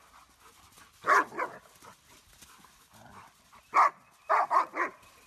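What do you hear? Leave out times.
Dogs barking in short bursts while they play-fight, a Doberman and Dogo Argentinos wrestling and chasing.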